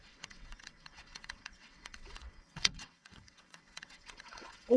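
Soft irregular clicks and taps from the boat and fishing tackle during a lure retrieve, with one sharper click about three seconds in. A man's short exclamation comes right at the end.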